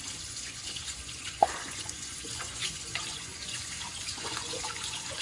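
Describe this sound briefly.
Kitchen tap running into a sink while blanched beef is rinsed by hand.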